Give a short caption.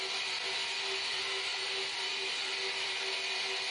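Horizontal band sawmill running with its blade in a large log: a loud, steady, even noise with a constant hum, unchanging throughout.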